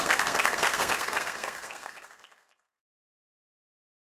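Audience applauding, a dense patter of many hands clapping that fades out after about two and a half seconds.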